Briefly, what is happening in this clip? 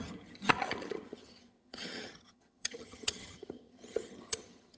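Hands and a screwdriver working around a tractor's distributor and ignition parts: irregular clicks, small knocks and scraping of metal parts and tools, with no engine running.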